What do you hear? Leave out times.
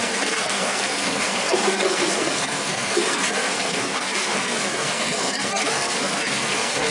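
Tap water running steadily from a bathtub faucet into the tub, a constant rushing of water.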